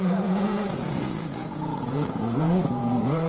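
Rally car engine running hard at high revs. About halfway in, the pitch drops and then climbs twice in quick succession as the car accelerates through the gears.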